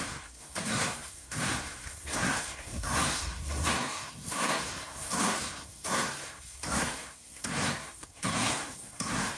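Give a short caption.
Plastic pans scooping into a heap of chickpea seed and DAP fertilizer granules and tipping it back, mixing it by hand.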